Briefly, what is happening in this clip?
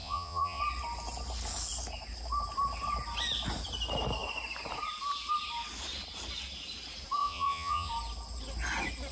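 Wild birds calling.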